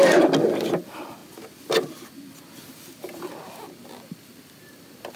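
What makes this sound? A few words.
sewing machine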